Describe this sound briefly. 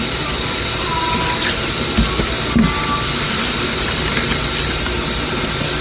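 Kitchen faucet running steadily into a stainless steel sink while a sponge is squeezed and rinsed under the stream.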